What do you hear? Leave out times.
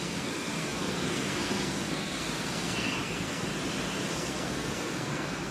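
Go-karts racing around an indoor track: a steady, even rumble of the passing karts, heard through the viewing glass.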